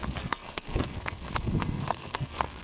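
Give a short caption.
Hoofbeats of a ridden Hanoverian-cross-trotter horse: a run of sharp, unevenly spaced clicks and thuds over a steady noisy background.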